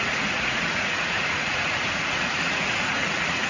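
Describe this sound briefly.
Märklin HO model freight train rolling on metal track.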